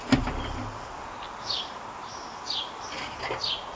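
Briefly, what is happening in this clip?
A run of sharp clicks and light metal knocks from hands working at a small folding metal pocket stove.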